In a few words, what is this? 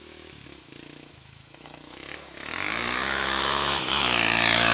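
ATV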